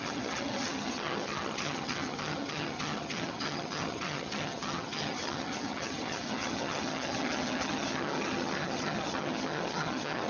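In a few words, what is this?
power hammer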